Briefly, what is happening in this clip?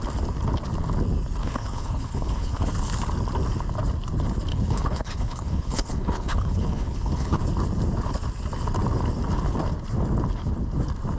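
Santa Cruz Bullit electric mountain bike descending a dirt trail: continuous rumble of the tyres over dirt and roots, with frequent clatter and knocks from the bike's frame and chain over the bumps.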